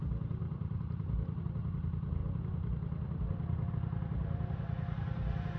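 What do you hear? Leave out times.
ATV engine running steadily under way, a continuous low drone with an even pulse and no change in pace.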